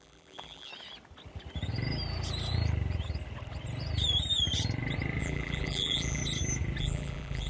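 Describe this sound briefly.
Animal calls.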